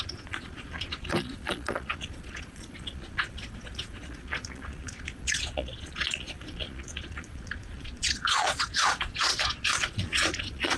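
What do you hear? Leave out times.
Close-miked eating sounds: wet chewing with many sharp mouth clicks.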